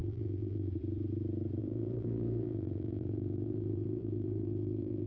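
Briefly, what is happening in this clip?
Racing quad's engine running steadily as it is ridden at an easy pace, heard from the rider's helmet camera. Its note dips and picks up slightly a few times.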